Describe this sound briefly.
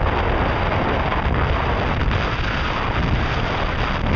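Steady wind noise buffeting the microphone aboard a moving ferry, over a rush of water.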